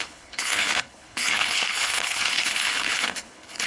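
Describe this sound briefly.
Stick-welding arc from a Parkside PISG 100 A1 inverter welder, crackling steadily as the electrode burns onto steel. The arc drops out for a moment and restrikes more than a dozen times.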